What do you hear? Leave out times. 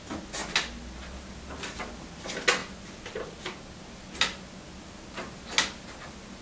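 Scattered light clicks and taps in a small room, about a dozen at uneven intervals.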